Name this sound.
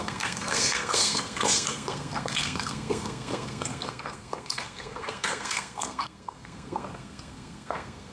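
chewing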